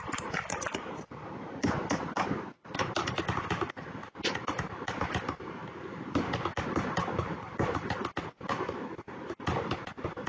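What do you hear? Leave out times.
Desoldering an IC from a circuit board with a soldering iron and a desoldering pump: quick runs of sharp clicks and taps, with a few louder single clicks standing out.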